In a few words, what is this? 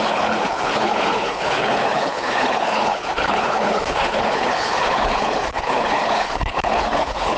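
steam train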